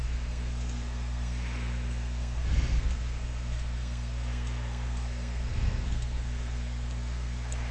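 Computer mouse clicking, a few soft clicks and thumps about three seconds apart, over a steady low electrical hum from the recording setup.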